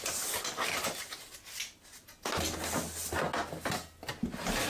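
Parts and packing of a mitre saw stand being handled in their cardboard box: irregular rustling, scraping and light knocks, with a short lull about two seconds in.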